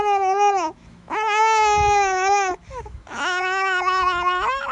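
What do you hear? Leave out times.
A young infant crying in three long wails, each held on a fairly steady high pitch, with short breaths between.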